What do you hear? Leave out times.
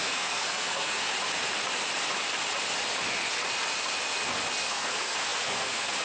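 Running bottling line with a rotary hot-melt glue labeling machine: a steady, dense mechanical hiss and clatter of conveyors and star wheels moving bottles, with a thin steady high whine and faint scattered ticks.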